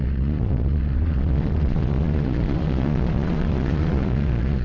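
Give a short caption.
BMW HP4 superbike's inline-four engine heard onboard on a race track.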